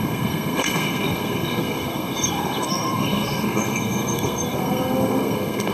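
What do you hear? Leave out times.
Outdoor ambience of birds chirping and calling in short phrases, over a steady background hiss.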